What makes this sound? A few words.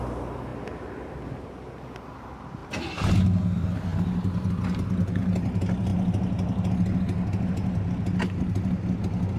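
car engine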